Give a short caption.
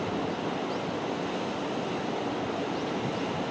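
Steady rushing of flowing water below a dam: an even, unchanging hiss.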